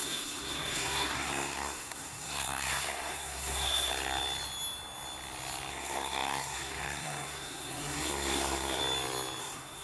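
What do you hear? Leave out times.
Mikado Logo 600 SE electric RC helicopter in flight: a steady high whine from the motor and drive over the rotor noise, which swells and fades in loudness as the helicopter banks and passes.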